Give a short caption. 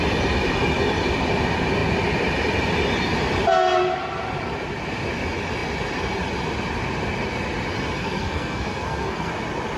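An electric-hauled passenger train of PKP Intercity coaches rolls past and away on the rails.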